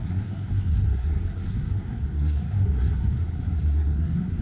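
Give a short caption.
Low, uneven rumble of handling and air noise on a camera microphone as the camera is carried along.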